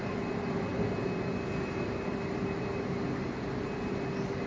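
Hat brim-cutting machine running, its electric motor giving a steady, unchanging hum as a felt hat brim is fed through and cut.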